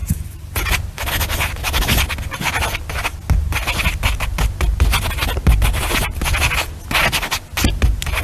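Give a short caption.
Pen scribbling on paper in quick, irregular scratchy strokes, broken by short pauses between runs.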